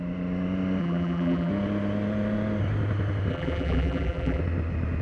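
Motorcycle engine running under way, with a rushing noise of moving air over the microphone; about halfway through the engine note drops and holds at a lower steady pitch.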